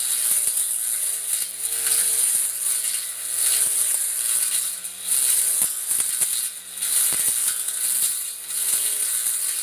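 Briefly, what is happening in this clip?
Backpack brush cutter engine running at high revs.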